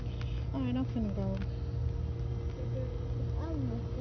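Short stretches of indistinct talking in a high, childlike voice, about half a second in and again near the end, over a steady hum and a low rumble.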